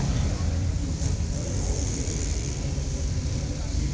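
Two sport motorcycles' inline-four engines running loud with a steady low note at a drag strip start line.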